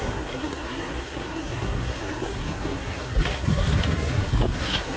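Wind rumbling on the microphone along with movement and road noise as the camera travels along an asphalt street, with a few short knocks and rattles in the last two seconds.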